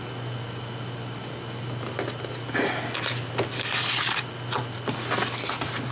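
Sticker sheets and paper being handled: soft rustles and light clicks, starting about two seconds in, over a low steady hum.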